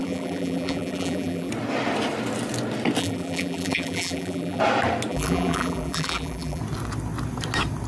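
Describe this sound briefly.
Kitchen knife cutting slices of toast on a plastic cutting board.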